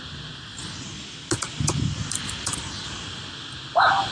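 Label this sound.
keyboard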